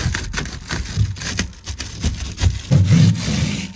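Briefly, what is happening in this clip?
Rubbing and scraping as glued carpet is pressed onto the bare metal above a van's cab.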